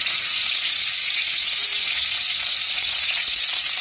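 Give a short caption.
Marinated beef slices just put into hot cooking oil, frying in the pan with a steady, dense sizzle.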